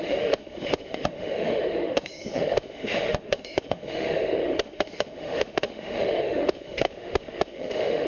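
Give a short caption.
Rapid rifle fire from two shooters.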